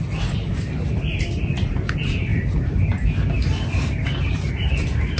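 Small puppy whimpering in a few short, high, wavering squeaks over a steady low hum.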